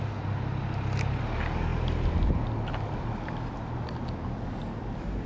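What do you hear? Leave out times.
City street ambience: a steady low traffic hum with a few faint clicks over it.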